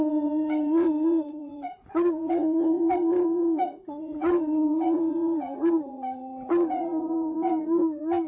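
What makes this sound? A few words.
dog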